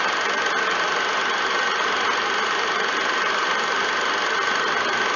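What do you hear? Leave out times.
Steady mechanical running noise, like a small machine or motor, with a constant high whine through it.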